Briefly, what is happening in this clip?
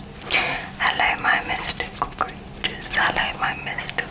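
Close-miked ASMR mouth sounds: quick wet clicks, lip smacks and nibbling noises made right at the microphone, mixed with soft whispery breaths.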